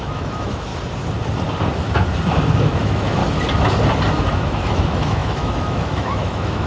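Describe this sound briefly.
Caterpillar 395 excavators and CAT haul trucks working a quarry face: heavy diesel engines running under load, with rock clattering into the truck beds. The noise swells several times as buckets are swung and dumped.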